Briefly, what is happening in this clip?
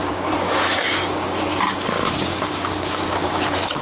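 Hot pot broth bubbling and sizzling in the pot.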